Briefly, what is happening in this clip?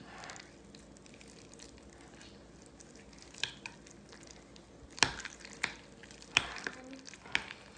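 A metal utensil stirring chunky guacamole in a glass bowl: a series of short, soft squishing and scraping strokes.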